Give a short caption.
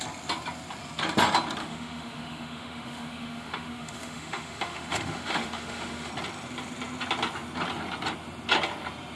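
Hyundai 225 LC crawler excavator's diesel engine running steadily under working load while it digs.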